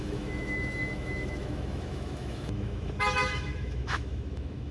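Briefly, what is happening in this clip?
A vehicle engine idling steadily.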